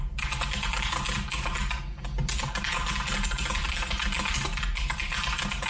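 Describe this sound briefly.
Typing on a computer keyboard: a quick, continuous patter of key clicks, broken by a few brief pauses.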